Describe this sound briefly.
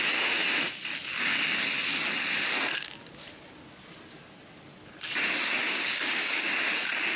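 Aerosol can of black spray paint hissing in three bursts.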